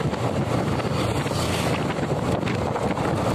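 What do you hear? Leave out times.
Steady wind rushing over the microphone of a motorcycle riding along at speed, mixed with the engine and tyre noise.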